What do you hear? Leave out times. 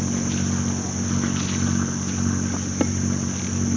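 Catamaran's engine idling steadily as the boat readies to leave the marina, under a high, steady drone of insects.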